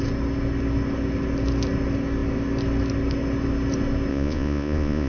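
A steady low machine hum with a few faint light clicks, as a servo wire's crimped pin is worked into its small plastic connector housing.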